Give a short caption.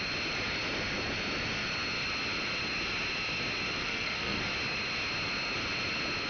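GWS Slow Stick electric RC plane's motor and propeller running steadily in flight, heard close up through the onboard key chain camera's microphone: a constant high whine over a rushing noise of airflow.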